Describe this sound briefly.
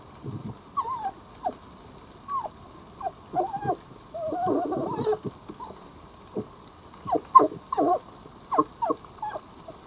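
Red foxes whimpering: many short, squeaky calls that fall in pitch, coming in clusters.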